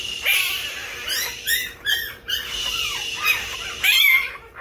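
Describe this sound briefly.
A one-week-old XL American Bully puppy crying in a string of short, high-pitched squeals, about a dozen cries, fussing at being handled.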